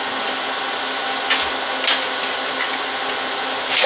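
A few sharp clicks and knocks, the loudest near the end, as an Ethernet cable plug is handled and pushed into the network port on the back of a computer, over a steady hum.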